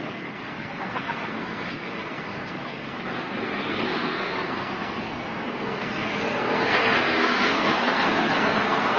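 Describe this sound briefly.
Road traffic: motorcycles and cars passing on the road.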